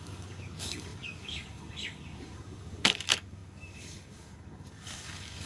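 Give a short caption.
Dry palm bark and husk fibre rustling and crackling as it is handled.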